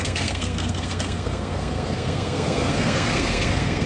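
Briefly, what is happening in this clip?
Diesel engines of a Sonalika tractor and a JCB 3DX backhoe loader driving past, getting louder as they come close.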